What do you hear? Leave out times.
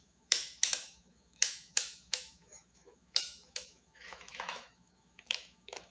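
Close-up ASMR handling of a hand-held car tool.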